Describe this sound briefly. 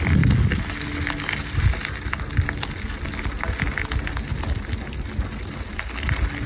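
Bicycle tyres rolling over a gravel road: a steady crackle with many small scattered clicks of loose stones.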